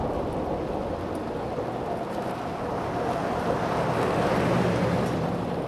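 An SUV driving past on rain-soaked pavement: the hiss of its tyres on the wet road grows as it approaches, is loudest about three and a half to four and a half seconds in, then fades as it goes by.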